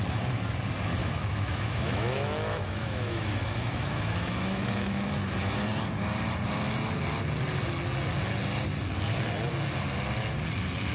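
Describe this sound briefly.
Many compact-car engines running and revving hard together in a demolition derby, with several sharp crunches as the cars ram each other.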